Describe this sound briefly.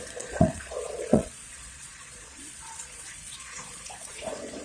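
Metal spoon knocking and scraping against a wok while stirring, in a few short clusters of clatter.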